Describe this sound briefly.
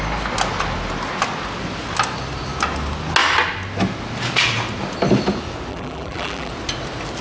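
Irregular clicks and knocks of hand work on a car engine's timing belt cover as its last bolt is undone and the cover is worked loose.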